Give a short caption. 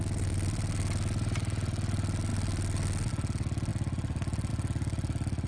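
Motorcycle engine running under way, with a hiss of wind noise on top.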